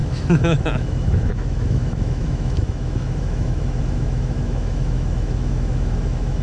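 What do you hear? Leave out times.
Vehicle engine idling steadily, heard from inside the cab.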